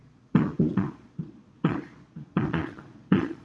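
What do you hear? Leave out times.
Marker writing on a whiteboard: about fifteen short strokes of the tip in quick clusters as words are written out.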